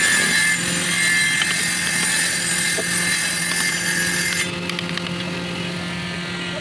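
A motor running steadily, with a louder high hiss and whine from just after the start until about four and a half seconds in, over light scraping of a hand chisel cutting wood.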